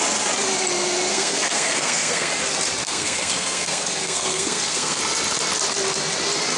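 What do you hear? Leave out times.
LEGO 9V train motor pulling a BNSF locomotive and freight cars round a loop of metal-railed track: a steady electric whine that wavers regularly in pitch.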